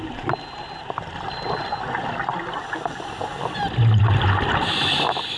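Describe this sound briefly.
Scuba diver breathing underwater through a regulator.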